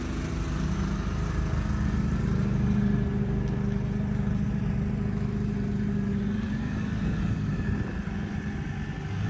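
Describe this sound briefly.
Small boat's outboard motor running under way, its engine speed stepping up and down several times.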